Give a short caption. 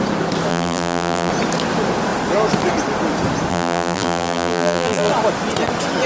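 Beach volleyball being struck during a drill.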